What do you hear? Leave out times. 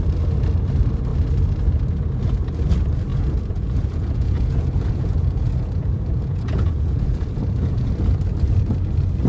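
Car driving on a gravel road, heard from inside the cabin: a steady low rumble of tyres and engine, with a few small knocks from the road surface.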